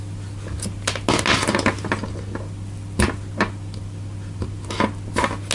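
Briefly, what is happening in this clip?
Hands handling multimeter test leads and a small voltage-reference circuit board on a tabletop: scattered clicks, taps and rustles as the probes are unclipped and reattached and the board's output is reset.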